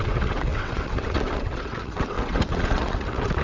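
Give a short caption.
Mountain bike riding down a dirt forest singletrack: tyres rolling over dirt and leaf litter, with the chain and frame rattling over bumps. Wind rumbles on the bike-mounted microphone.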